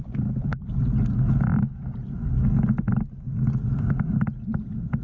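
Wind buffeting the microphone on a kayak: a low, fluctuating rumble, with a few light clicks and knocks of gear.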